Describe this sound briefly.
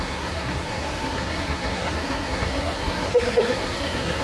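Model Shay geared steam locomotive running with its log train, its sound growing steadily louder as it approaches.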